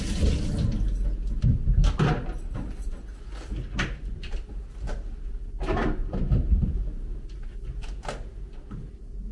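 Water running briefly from a tap, followed by scattered light knocks and clinks of things being handled.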